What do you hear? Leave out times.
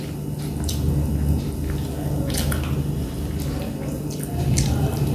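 Close mouth sounds of chewing, with fingers squishing and mixing rice and curry on a plate, and scattered soft clicks.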